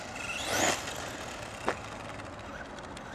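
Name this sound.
RC truck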